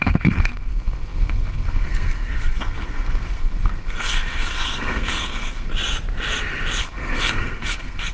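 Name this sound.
horse rug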